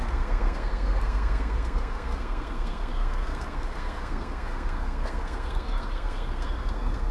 all the mornings of the ... - feb 16 2013 sat
16 February 2013, 09:24